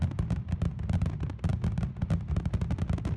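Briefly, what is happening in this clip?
Loud fireworks finale barrage: aerial shells launching and bursting in rapid succession, the bangs and crackles overlapping almost without a break.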